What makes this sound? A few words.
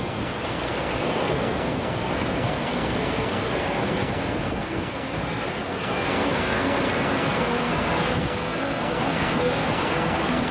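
wave machine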